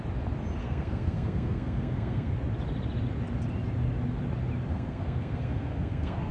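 Steady low outdoor rumble with a faint low hum in the middle and a few faint bird chirps.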